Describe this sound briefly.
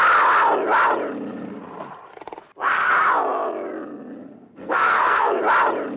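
Farm animal calls in succession.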